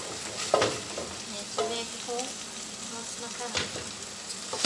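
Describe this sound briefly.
Tomato paste and seasoning frying with a steady sizzle in an aluminium pot as it is stirred with a wooden spoon, with a few knocks of the spoon against the pot.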